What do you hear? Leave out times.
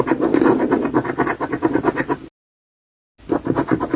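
A coin scraping the silver latex coating off a paper lottery scratch card in rapid back-and-forth strokes.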